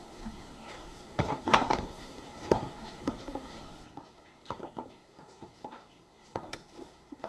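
Rhubarb stalks knocking down onto a cutting board, a few sharp knocks in a cluster, then fainter scattered taps and clicks as the stalks are handled and laid out.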